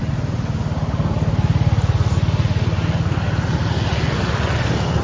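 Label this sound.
rumble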